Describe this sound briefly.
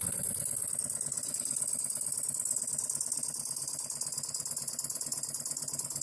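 A live-steam model engine running and driving a small cast-iron model bandsaw through a thin belt: a fast, even mechanical clatter over a steady high hiss.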